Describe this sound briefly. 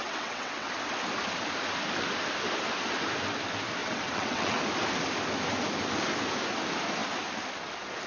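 Sea surf breaking and washing over rocks.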